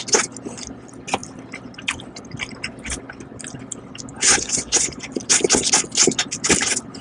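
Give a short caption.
A person slurping and chewing instant noodles up close.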